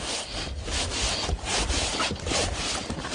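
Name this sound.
wind noise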